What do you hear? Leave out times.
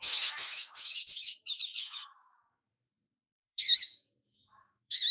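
Caged sogok ontong sunbird singing.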